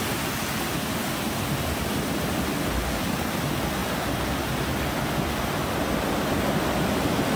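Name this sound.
ocean waves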